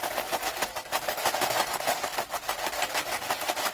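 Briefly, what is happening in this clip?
Crispy coloured french fries being shaken and tossed in a glass bowl.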